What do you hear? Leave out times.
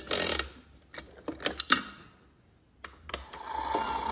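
Battery-powered toy garbage truck running its motorized mechanism.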